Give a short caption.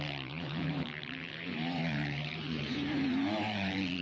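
250cc motocross dirt bike engine revving hard as the rider accelerates down the track.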